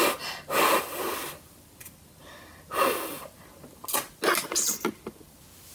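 A person's breath: three or four short, breathy puffs, then a quick cluster of sharp clicks about three and a half seconds in.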